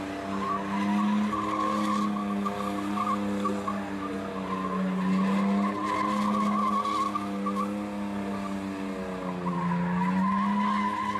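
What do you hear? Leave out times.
Ford EL Falcon burnout car held at high, steady revs while its rear tyres spin and squeal on the pad.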